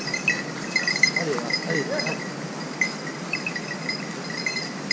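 Hunting dogs baying in the scrub, a few short bays about one and a half to two seconds in, with faint high clinking.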